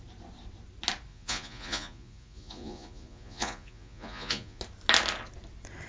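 Small plastic sewing clips clicking and clattering as they are picked from a dish of clips and snapped onto fabric, with light fabric handling: about six short, sharp clicks spread over several seconds.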